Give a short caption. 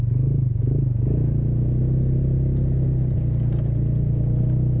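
Snowmobile engine running under load while pushing through deep snow.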